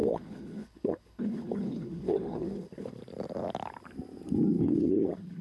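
Stomach growling and gurgling in a run of low rumbles, with a short pop about a second in and a gurgle rising in pitch about halfway through. The loudest rumble comes near the end.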